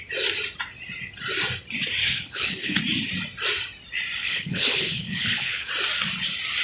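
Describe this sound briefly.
An insect trilling in a high, steady pulsing tone in the background, over irregular rustling and scuffing noises.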